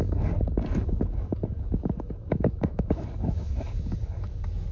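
Car driving over a rough dirt trail, heard from inside the cabin: a steady deep tyre-and-road rumble with many irregular knocks and clicks as the car goes over bumps and ruts.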